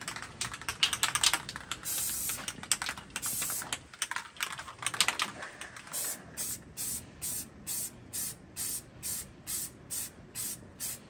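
Aerosol can of Rust-Oleum camouflage green spray paint hissing as paint goes onto a rifle. The first half has irregular longer sprays; from about halfway on come short, even puffs, about two or three a second.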